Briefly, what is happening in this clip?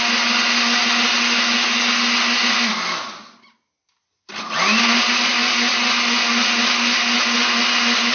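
Countertop blender blending bananas and milk into a smoothie: a few light knocks.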